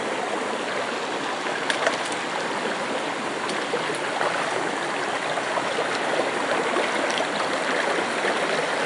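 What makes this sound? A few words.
stream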